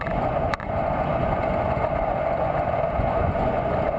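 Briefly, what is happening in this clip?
Steady wind rush over the camera microphone with tyre and road noise from a bicycle rolling along a highway.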